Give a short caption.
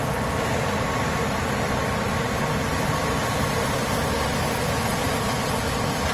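Tractor engine running steadily, heard from inside the cab.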